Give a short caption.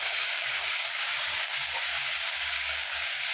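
Fresh curry leaves dropped into hot peanut oil with a mustard and cumin seed tempering, setting off a sudden, loud, steady sizzle a moment in.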